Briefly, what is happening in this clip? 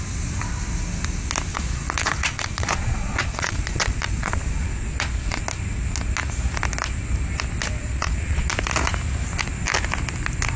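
Popcorn kernels popping on hot charcoal.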